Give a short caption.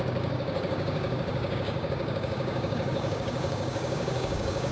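Yutong tour coach idling with a steady engine hum.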